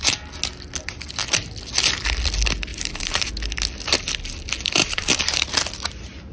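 Fingers rubbing dried seeds loose from a dry sunflower head: a dry, crackling rustle with many irregular sharp clicks as the seeds and husks break free.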